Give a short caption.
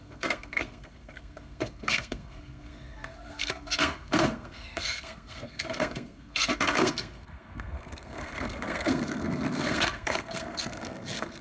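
Skateboard tricks: repeated sharp pops and clacks of the deck.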